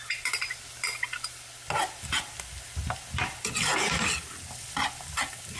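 Diced celery, onion and minced garlic sizzling in oil and butter in a skillet: light crackling as the garlic goes in, then a metal spoon stirring and scraping through the vegetables from about one and a half seconds in.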